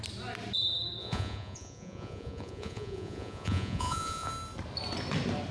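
A basketball bouncing on a gym floor in repeated sharp strokes, with short high squeaks of sneakers and players' voices echoing in the large hall.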